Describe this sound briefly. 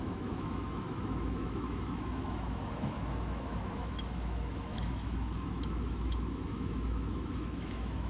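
Laundrette washing machines and tumble dryers running: a steady low rumble with a faint hum.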